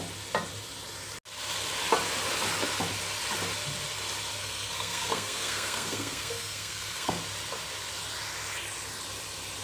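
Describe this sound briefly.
Chicken and chopped green capsicum sizzling as they are stir-fried in a metal pot, with a steady frying hiss and scattered scrapes and knocks of a wooden spatula against the pot.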